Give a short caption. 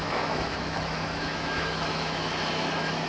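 Steady, loud rushing noise as the dust cloud from a 20-story tower's implosion rolls over and engulfs the camera position, with a steady low hum underneath.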